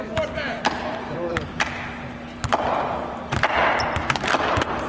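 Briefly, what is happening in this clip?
Basketball bouncing sharply and repeatedly on a hardwood court, over the chatter of a small crowd in a large gym.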